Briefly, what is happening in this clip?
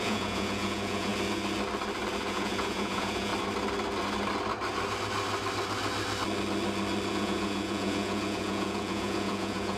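A few sharp clicks and knocks of metal parts being handled.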